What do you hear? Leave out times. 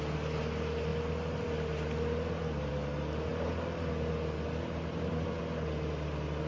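Pickup truck engine running hard at steady high revs under load, pushing through mud and floodwater.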